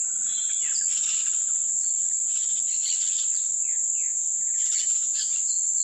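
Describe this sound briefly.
A steady, high-pitched insect drone runs throughout, with brief rustles of leaves and handling now and then.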